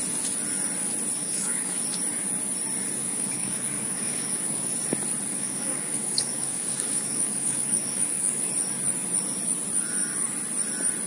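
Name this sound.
insects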